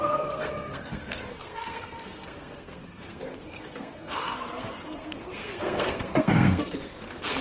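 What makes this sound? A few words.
tiger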